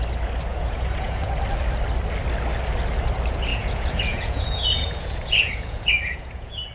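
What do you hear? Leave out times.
Outdoor nature ambience.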